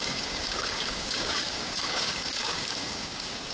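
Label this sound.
water splashing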